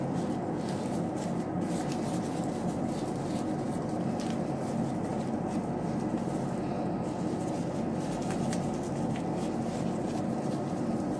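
Steady commercial-kitchen background hum, with faint scattered clicks and rustles from plastic-gloved hands rolling sushi on a cutting board.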